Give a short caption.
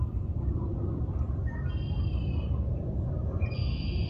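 Several birds chirping and calling in short notes and quick clusters over a steady low background rumble.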